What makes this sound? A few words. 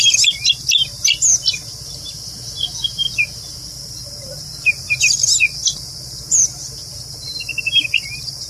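songbird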